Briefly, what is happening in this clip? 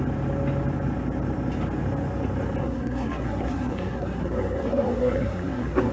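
Diesel engine of a Mercedes-Benz O530 Citaro city bus running steadily at idle, heard from inside the passenger cabin.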